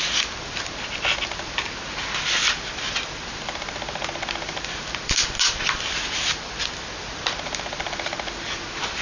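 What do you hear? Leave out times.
Pages of an art journal, painted with gesso and watercolour, being turned one after another by hand.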